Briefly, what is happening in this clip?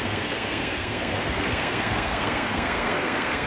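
Shallow rocky stream running over stones, a steady rush and ripple of water.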